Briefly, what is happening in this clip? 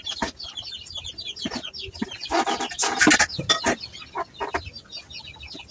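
Chickens clucking, over a steady high-pitched chirring in the background.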